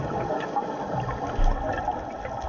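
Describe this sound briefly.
Scuba diver breathing through a regulator underwater.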